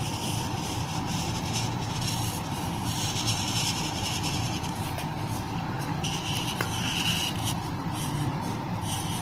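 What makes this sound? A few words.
marker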